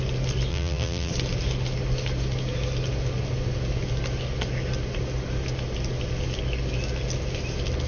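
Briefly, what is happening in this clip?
A steady low machine hum, like an engine or generator running, throughout. Over it come light clicks and taps as seasoning jars and a glass shaker bottle are handled on a table.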